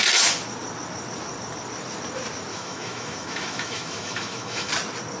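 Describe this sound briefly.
Crickets trilling steadily in one high, even tone, with scattered soft clicks and knocks.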